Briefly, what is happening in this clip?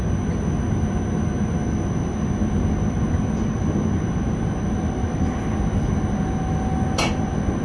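Inside the driver's cab of a Škoda Panter electric multiple unit under way: a steady rumble of the running train on the rails.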